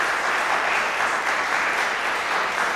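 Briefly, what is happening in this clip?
Audience applauding: after a short quiet.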